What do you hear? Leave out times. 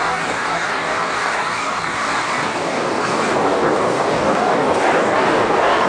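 Tour boat's motor running steadily as the boat moves along.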